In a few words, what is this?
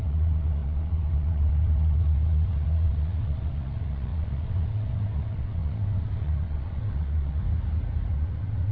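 rumble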